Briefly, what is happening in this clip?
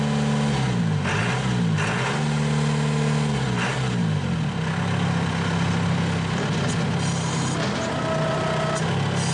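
A 2009 John Deere 5095M tractor's turbocharged four-cylinder diesel running as the tractor drives.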